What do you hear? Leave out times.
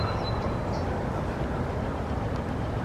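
Bald eagle giving series of high, chittering warning calls in several bursts.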